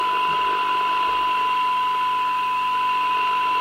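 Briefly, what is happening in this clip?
Steady 1 kHz test tone with hiss from the Uniden Uniace 200 CB receiver's audio output. This is the signal generator's modulation, demodulated by the set while its receive coils are aligned.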